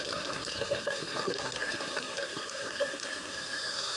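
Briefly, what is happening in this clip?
Underwater ambience picked up by a dive camera in its housing.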